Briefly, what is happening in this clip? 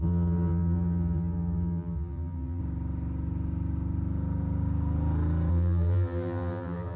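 Cammed 6.0-litre LS V8 (bored to 370 cubic inches) in a Chevrolet Silverado, heard from inside the cab, running under way.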